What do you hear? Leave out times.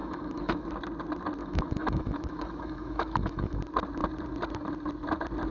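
Engine and road noise of a vehicle driving: a steady hum with frequent small clicks and rattles.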